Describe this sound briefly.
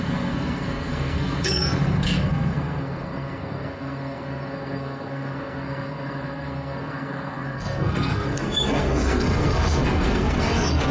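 Toledo hydraulic elevator car travelling: a steady low hum with a few light clicks.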